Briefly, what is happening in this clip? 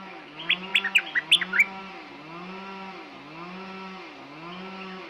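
A chainsaw cutting trees some way off.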